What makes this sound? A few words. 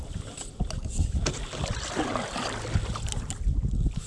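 canoe paddle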